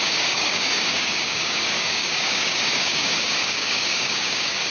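Heavy rain pouring down in a strong windstorm, a steady dense hiss of rain with wind through the trees.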